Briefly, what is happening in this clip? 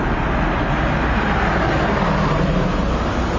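Steady road traffic noise, a continuous rumble of passing vehicles with no single event standing out.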